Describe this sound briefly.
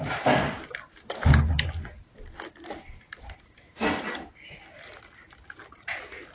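Packing tape being picked at and pulled off toy packaging in short, irregular scraping rips and rustles.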